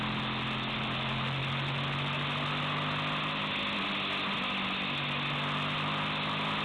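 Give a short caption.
Onboard sound of a Suzuki SV650 motorcycle's V-twin engine under way, with steady wind noise on the microphone.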